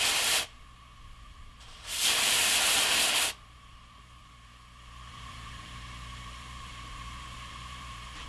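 Steam venting in two loud hissing blasts from a 7.5-inch gauge Alco-style 4-8-4 Northern live steam locomotive: a short blast under a second long, then a longer one of about a second and a half starting about two seconds in. A quieter steady hiss continues afterwards.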